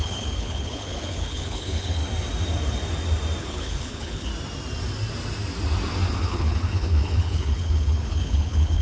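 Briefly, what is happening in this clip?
Jet fighter's turbine engine running with a high whine over a deep rumble. The whine rises and falls in pitch.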